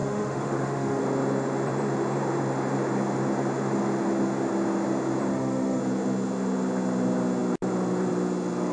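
An engine drones steadily, its pitch rising slightly in the middle. There is a brief dropout about seven and a half seconds in.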